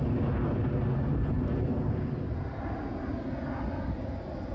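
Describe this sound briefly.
Twin-engine jet airliner climbing out after takeoff.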